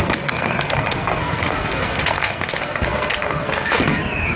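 Fireworks display: aerial shells bursting in quick, irregular bangs and crackles, with a few thin whistling tones that fall slightly in pitch.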